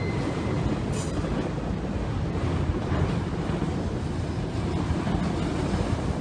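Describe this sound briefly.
Train passing.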